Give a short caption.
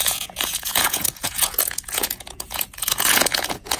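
A foil Magic.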